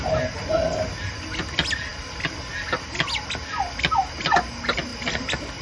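Guttera guineafowl giving short, soft calls that fall in pitch, several in a row in the middle of the stretch, with scattered light clicks.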